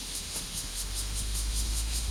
汴洲公園, Taoyuan Dist. - in the park
in the park, Cicada cry, Face funeral home, traffic sound